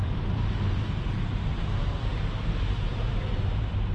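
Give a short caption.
Steady low rumble of road traffic.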